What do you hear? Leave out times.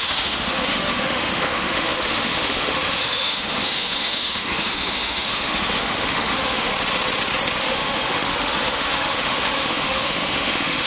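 Engine-driven homemade circular saw bench running steadily while its large blade rips teak logs lengthwise. A harsher, hissing cutting noise comes and goes several times as the wood is fed through the blade.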